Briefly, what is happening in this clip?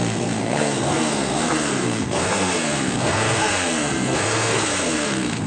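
Single-cylinder four-stroke engine of a Yamaha Jupiter Z drag bike bored up to 200cc, running at idle through an open racing exhaust.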